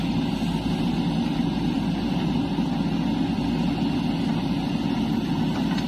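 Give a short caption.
JCB 3DX backhoe loader's diesel engine running steadily under load as the backhoe digs soil.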